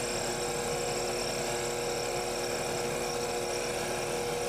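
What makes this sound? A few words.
stand mixer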